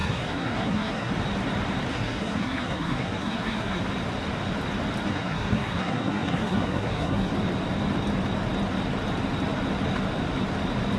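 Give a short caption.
Typhoon wind and rain blowing hard and steadily outside a window screen.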